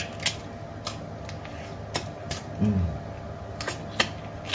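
Scattered sharp clicks and cracks of snow crab shell being picked apart by hand and eaten, with a brief low hum that falls in pitch about three seconds in.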